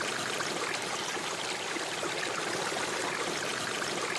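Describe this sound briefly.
Water running and trickling steadily over rock, an even rushing hiss.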